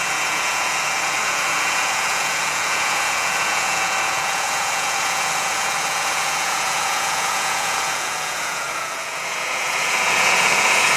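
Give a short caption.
Diesel engine of a Gomselmash Palesse 2U250A self-propelled power unit running as it drives a planter across a field.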